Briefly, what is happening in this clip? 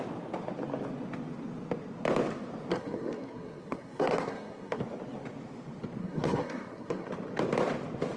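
Aerial fireworks shells bursting.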